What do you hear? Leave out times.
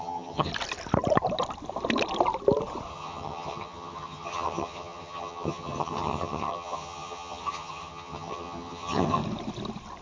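Lake water sloshing and splashing around a camera's underwater housing at the surface, in irregular bursts.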